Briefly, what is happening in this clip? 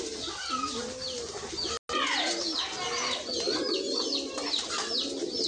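A flock of domestic pigeons cooing, many low coos overlapping one after another without a break.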